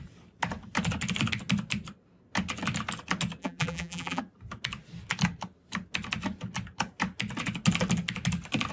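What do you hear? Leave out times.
Fast typing on a computer keyboard: long runs of rapid keystrokes broken by a few short pauses.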